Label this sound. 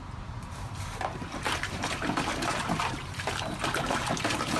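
water splashing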